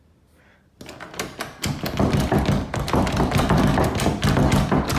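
Rapid, uneven knocking on a closed wooden interior door, many knocks a second, starting about a second in.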